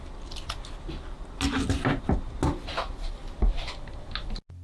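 Apple Magic Keyboard being handled and set down on a desk: a few faint clicks, then a quick cluster of light knocks and taps about two seconds in. The sound cuts off suddenly near the end.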